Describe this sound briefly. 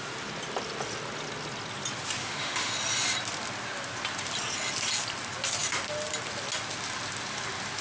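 Rice cakes sizzling as they pan-fry on a steel flat-top griddle. Metal spatulas click and scrape against the plate many times, at irregular intervals.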